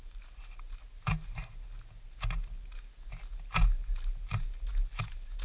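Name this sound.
footsteps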